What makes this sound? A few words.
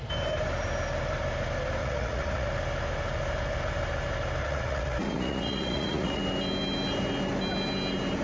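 truck engine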